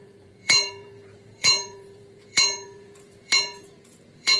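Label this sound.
hammer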